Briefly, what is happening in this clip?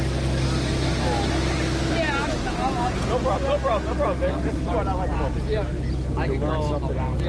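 A steady low engine hum runs under indistinct background voices of people talking.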